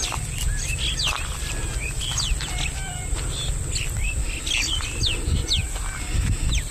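Outdoor ambience of wild birds giving scattered short, sharp chirps that fall quickly in pitch, over a low wind rumble on the microphone that gusts louder near the end.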